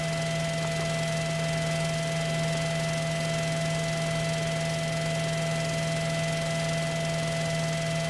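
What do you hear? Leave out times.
Steady drone and hiss with a few fixed whining tones: the Piper Archer III's engine and cabin noise in cruise, heard through the headset intercom audio feed.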